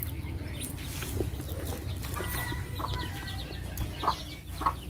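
Chickens clucking faintly, with the short high peeps of chicks scattered through.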